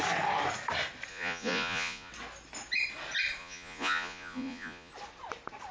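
Two young pit bulls playing rough and tugging at a toy, with short whines and yips and scuffling on the floor.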